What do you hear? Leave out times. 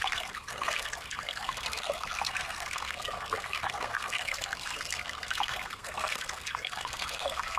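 A thin stream of water from a mini water pump's clear plastic tube falling steadily into a small shallow pond, a continuous trickling splash.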